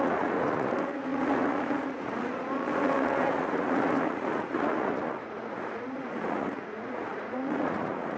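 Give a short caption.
Snowmobile engine running hard under the rider, its steady high note broken again and again by quick rises and falls in pitch as the throttle is worked, over a constant rushing noise.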